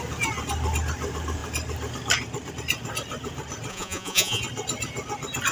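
A low engine hum that fades about halfway through, with scattered sharp clicks and knocks.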